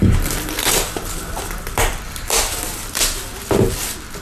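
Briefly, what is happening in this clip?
Plastic shrink wrap being torn and crinkled off a sealed cardboard trading-card box.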